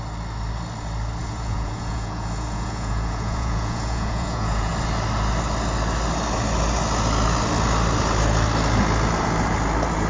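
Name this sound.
tractor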